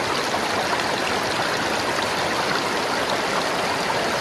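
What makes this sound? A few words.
stream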